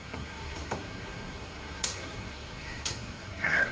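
End-cutting nippers snipping off fastener tips that poke through an OSB board: a few sharp clicks about a second apart.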